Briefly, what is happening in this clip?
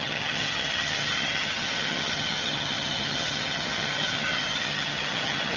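English Electric Lightning's twin Rolls-Royce Avon turbojet engines running on the ground: loud, steady jet noise with several high whining tones that drift a little in pitch.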